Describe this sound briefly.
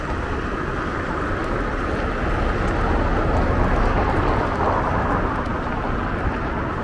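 Steady city street traffic noise, with vehicles swelling past now and then.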